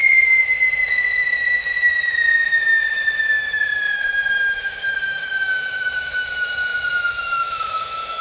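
Giant whistle bomb firecracker whistling as it burns: one long whistle that slides slowly down in pitch and fades a little.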